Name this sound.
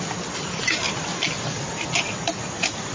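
clicks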